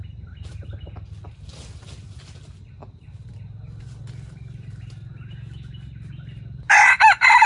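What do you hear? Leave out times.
Red junglefowl rooster calling.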